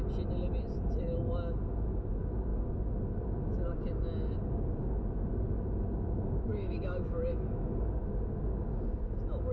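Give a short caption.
Steady low road and engine rumble inside the cabin of a Honda Integra Type R on the move, with a man's voice heard briefly now and then under it.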